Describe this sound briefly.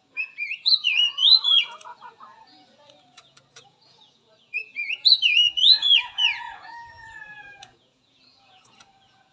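Oriental magpie-robin (kacer) singing.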